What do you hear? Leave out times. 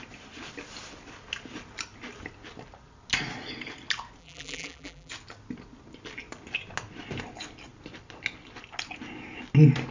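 Close-miked crunching and chewing of loaded shrimp nachos, the tortilla chips crackling in a run of crisp crunches.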